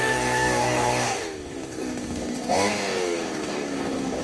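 Takyo TK-3P earth auger's two-stroke single-cylinder petrol engine running steadily. About one and a half seconds in its speed drops, it rises briefly near the three-second mark, and it then settles to a steady lower-speed run as the auger bit comes up out of the hole.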